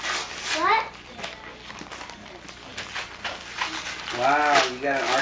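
Voices with a child's high-pitched excited calls: a quick rising squeal about half a second in and a longer, louder call near the end.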